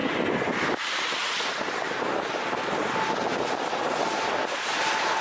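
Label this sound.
road traffic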